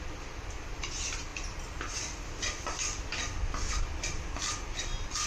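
Wooden spatula stirring spices in hot oil in a kadhai, scraping against the pan in short strokes, two or three a second, starting about half a second in, over a steady low hum.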